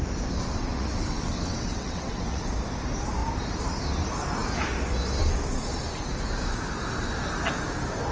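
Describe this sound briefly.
Street traffic ambience at a city intersection: a steady low rumble.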